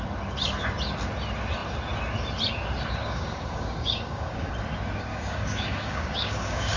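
Scattered faint bird chirps over a steady low outdoor rumble, with a soft rustle near the end.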